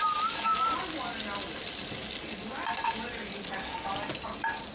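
Shrimp frying in butter and olive oil in a small skillet: a steady sizzle with crackling, and two sharp clicks of a slotted spatula against the pan, near the middle and near the end.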